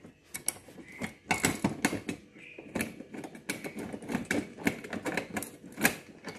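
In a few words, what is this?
TV bracket bolts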